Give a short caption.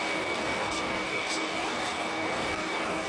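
Steady flight-deck noise of a Fokker 100 airliner in flight.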